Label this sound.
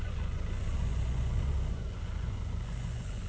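truck engine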